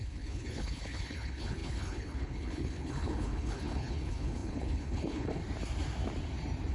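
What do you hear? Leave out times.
Freight cars rolling past at close range: a steady rumble of steel wheels on the rails, with a few clicks as wheels cross rail joints.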